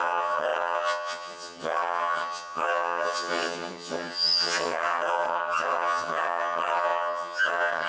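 Dog barking repeatedly, about a dozen sharp barks at roughly one a second, each echoing briefly.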